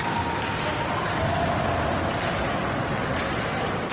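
Ice hockey game in a rink: a steady hiss of skates on the ice, with a sharp knock shortly after the start and another near the end.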